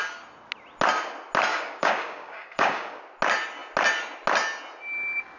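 Eight handgun shots fired in a rapid string, about half a second to a second apart, each a sharp crack that rings out briefly. A short, steady high beep sounds a little after the last shot.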